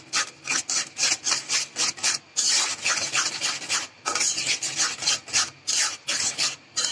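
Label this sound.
spatula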